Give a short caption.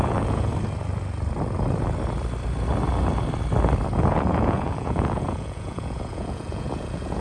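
Wind buffeting the microphone in uneven gusts, with a heavy low rumble.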